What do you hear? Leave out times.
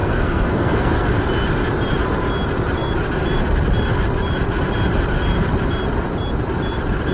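Strong wind buffeting the microphone during paraglider flight, with a flight variometer beeping in short repeated tones as the glider climbs in lift.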